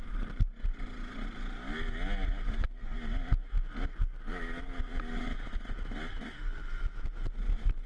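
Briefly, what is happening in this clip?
KTM 150 SX two-stroke dirt bike engine running hard, its pitch rising and falling as the throttle is worked. Short knocks and rattles come from the bike bouncing over the rough trail, with a constant low rumble of wind buffeting the microphone.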